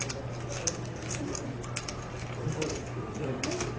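Clay poker chips clicking and clacking in quick irregular runs as players handle and riffle their stacks at the table.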